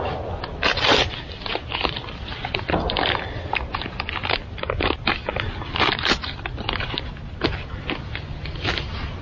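Dry kindling snapping and crackling in irregular sharp cracks while a small wood-burning camp stove is being lit. The loudest snaps come about half a second in and again around five and a half seconds in.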